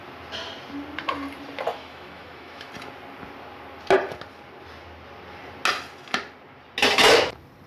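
Knocks and clatter of a steel idli-cooker plate handled and tipped over a serving plate to turn out steamed jaggery kozhukattai: a few light clicks, sharp knocks about three and a half and five and a half seconds in, and a half-second clatter near the end, the loudest sound.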